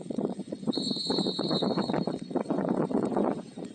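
Referee's whistle blown once for the kickoff: a single shrill blast of just over a second, starting about a second in, over a constant crackling background.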